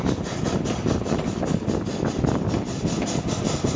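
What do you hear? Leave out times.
Narrow-gauge railway carriage running on the track behind a steam locomotive, heard from inside the open-sided coach: a steady rumble and rattle of wheels on rails and the coach body.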